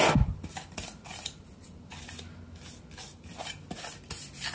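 A distributor cap being handled and turned over by hand: a sharp knock about a quarter second in, then faint scattered clicks and rubbing.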